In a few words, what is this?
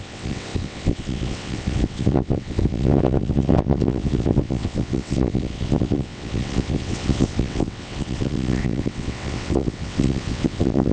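wind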